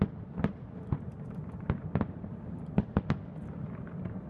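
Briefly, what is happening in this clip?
Fireworks display heard from afar: a rapid, irregular series of bangs and crackling reports from bursting aerial shells.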